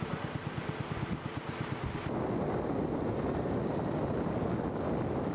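A small boat engine running with a fast, rough beat for about two seconds, then an abrupt cut to a steady rush of wind over the microphone from riding a motorbike along a road.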